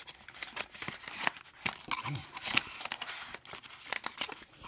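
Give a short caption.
Cardboard product packaging being handled and opened.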